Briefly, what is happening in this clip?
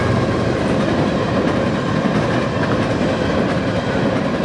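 A CN freight train passes at speed.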